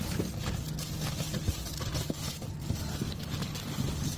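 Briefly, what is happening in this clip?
Plastic bags and bubble wrap crinkling and rustling as they are pushed aside and rummaged through by hand, with a few sharper crackles, over a low steady hum.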